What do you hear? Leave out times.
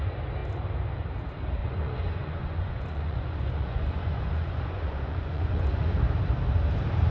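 Boeing 727's three Pratt & Whitney JT8D turbofans at takeoff power.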